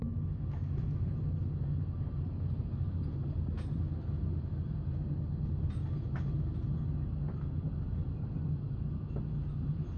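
A steady low rumble with a few sharp clicks scattered through it.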